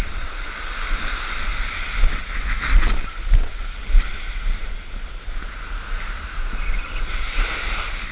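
Strong wind buffeting the microphone in uneven gusts, over the steady hiss of small surf washing up the beach.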